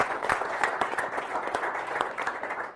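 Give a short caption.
Audience applauding, many hands clapping together.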